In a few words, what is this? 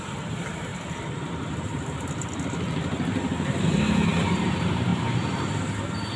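motorcycle traffic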